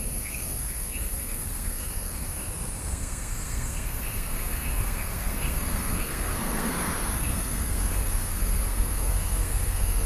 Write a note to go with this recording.
Outside the station, Birdsong, Very hot weather, Traffic Sound